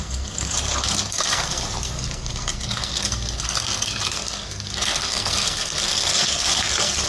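Water pouring and splashing as a plastic fish bag is emptied into an aquarium tank, growing louder about four and a half seconds in. A steady low hum runs underneath.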